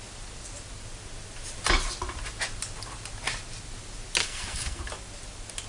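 Handling noises as gloved hands move a plastic scale-model airframe: a scatter of short soft clicks and rustles, the sharpest about one and a half seconds in, over a low steady hum.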